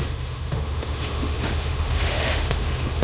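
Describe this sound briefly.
Steady low hum of the Nissan Tiida's engine idling, with scattered light clicks and rustles as the test-light wiring under the dashboard is handled.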